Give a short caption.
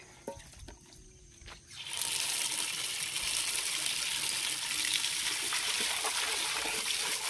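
Water from an outdoor tap gushing into a plastic basin where meat is being washed by hand.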